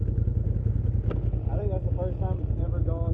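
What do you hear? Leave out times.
A side-by-side UTV engine idles with a steady low rumble.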